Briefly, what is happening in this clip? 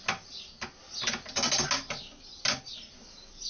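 Scattered clicks, knocks and rattles of wood and metal handled by hand, as a wooden shim and a metal drawer slide are fitted under a cabinet, with a few louder knocks among them.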